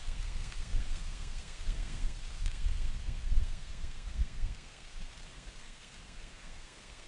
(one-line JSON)
{"title": "Portugal - Poplar leaves in the wind", "date": "2017-08-22 17:00:00", "description": "Poplar leaves in the wind", "latitude": "38.57", "longitude": "-8.12", "altitude": "331", "timezone": "Europe/Lisbon"}